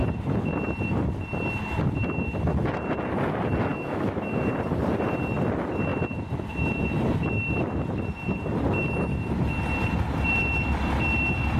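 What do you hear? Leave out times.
Reversing alarm on a 2000 Volvo front-loading garbage truck, beeping steadily at an even pace over the truck's running diesel engine.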